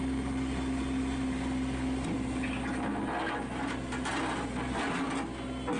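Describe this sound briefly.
Bobcat MT85 mini track loader's Kubota diesel engine running steadily while the machine is worked and driven on its rubber tracks.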